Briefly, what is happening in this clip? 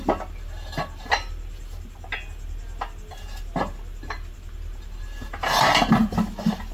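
A small tire being worked off its rim on a manual tire changing stand.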